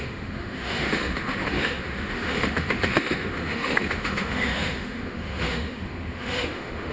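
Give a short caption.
Norfolk Southern intermodal freight train approaching with a slowly building rumble.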